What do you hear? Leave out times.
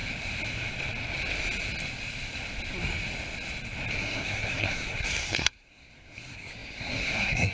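Wind buffeting the microphone and water rushing past the hull of a small sailing boat under sail, a steady loud rush.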